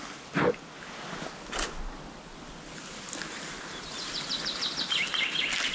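A songbird sings a rapid run of high notes that falls in pitch, over quiet outdoor ambience. A sharp knock comes about half a second in, the loudest sound, and a softer one about a second later.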